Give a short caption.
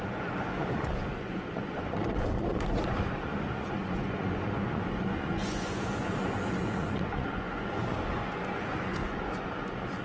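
Steady engine and tyre noise of a car driving past a column of heavy military trucks and armoured vehicles, heard from inside the car.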